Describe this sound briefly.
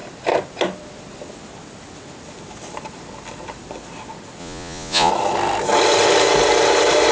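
Homemade belt-driven wood lathe: a few clicks as the wooden blank is fitted.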